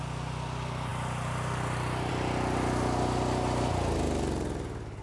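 Gasoline engine of a 4,000 PSI pressure washer running steadily and growing louder, then switched off about three and a half seconds in and winding down to a stop.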